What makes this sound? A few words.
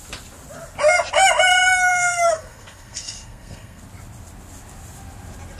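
animal call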